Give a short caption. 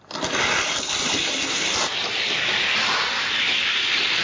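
Die-cast Matchbox toy cars running down a 1971 Matchbox Scorpion plastic race track.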